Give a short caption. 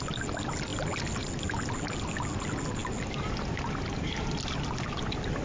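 Many catfish thrashing in shallow muddy water: continuous sloshing with many small, sharp splashes.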